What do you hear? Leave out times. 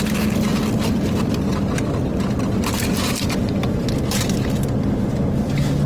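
Paper burger wrapper crinkling now and then, with chewing, over a steady low hum inside a car.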